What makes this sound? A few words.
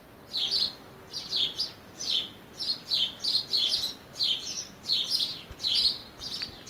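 bird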